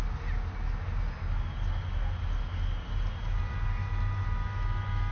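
Deep, continuous rumble of a Saturn V rocket launch soundtrack played over outdoor loudspeakers. About three and a half seconds in, several steady high tones join it and are held together.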